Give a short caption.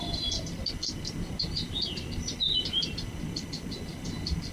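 A guinea pig chewing pieces of apple and vegetables.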